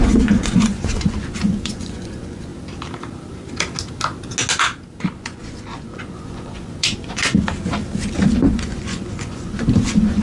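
Handling noise: scattered sharp clicks, taps and light knocks of objects being moved about, with a quick run of clicks about three to four seconds in and a few soft thuds.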